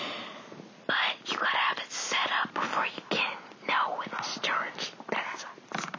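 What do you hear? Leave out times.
A person whispering close to the microphone, with a few short clicks in between.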